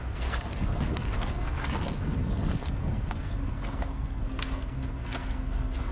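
Wind rumbling on the microphone outdoors, with scattered short clicks and a faint steady hum coming in about three seconds in.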